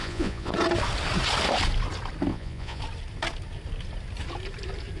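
Muddy stream water splashing and squelching in a few short bursts during the first two seconds, with a single sharp knock about three and a half seconds in; the rest is faint.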